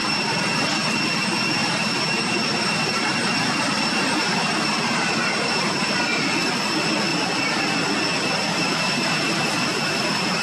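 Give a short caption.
A steady, even hiss with a constant high-pitched whine running through it, unchanging throughout.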